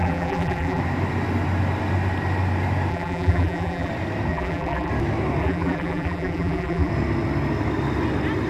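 A tracked armoured vehicle's engine runs steadily with a deep low hum. About three and a half seconds in its note changes as the vehicle pulls forward and turns.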